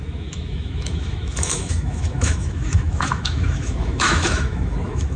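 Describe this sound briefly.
Handling noise from a thin plastic sheet and a 3D-printed plastic mold being set on a glass plate: scattered short rustles, crinkles and light taps over a low steady hum.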